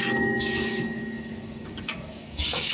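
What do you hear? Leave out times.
Rotary-table resistance welding machine working, with sharp metallic clanks and clicks from its pneumatic heads and indexing table.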